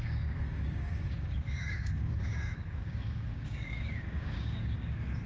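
A few short bird calls, some in quick pairs about every two seconds, over a steady low rumble.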